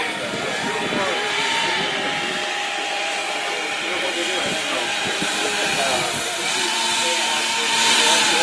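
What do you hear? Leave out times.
Electric ducted fans of a large RC model UPS three-engine airliner whining as it taxis, the pitch wavering up and down with the throttle over a steady rush of air.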